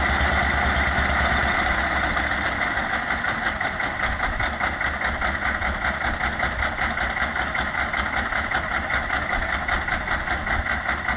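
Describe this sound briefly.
Boat engine running with a steady rhythmic chug.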